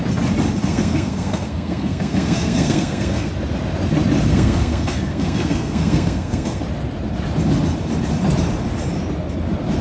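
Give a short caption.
Freight cars (covered hoppers, boxcars, autoracks and tank cars) rolling past close by: a steady rumble of steel wheels on rail.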